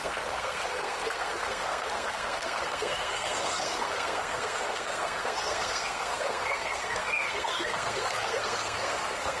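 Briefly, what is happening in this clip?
Shallow rocky stream running steadily, water babbling and splashing over and around stones, with a few brief louder splashes. A few short high chirps sound now and then.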